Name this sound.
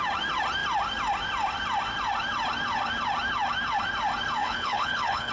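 siren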